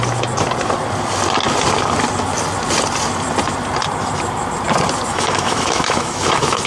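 Crinkling and rustling of a bag of horse treats as it is handled and opened, in irregular crackles and sharp clicks.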